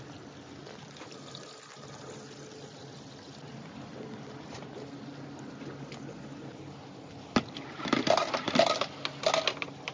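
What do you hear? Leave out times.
Water running down a plastic rain-gutter slide.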